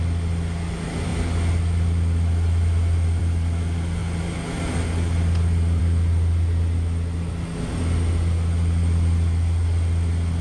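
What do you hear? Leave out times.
Floatplane's twin propeller engines droning steadily, heard from inside the cockpit in cruise.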